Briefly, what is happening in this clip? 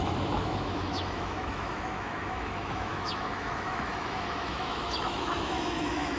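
Road traffic: cars passing on an adjacent street, a steady rumble of tyres and engines.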